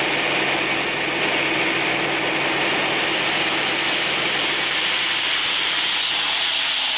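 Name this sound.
motorcycle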